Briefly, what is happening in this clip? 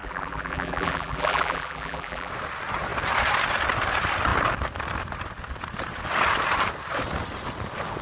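Rushing noise of a car driving in light drizzle, swelling and easing several times.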